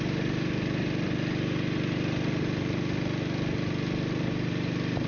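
Norton 16H's 500cc side-valve single-cylinder engine running steadily under way, with wind noise.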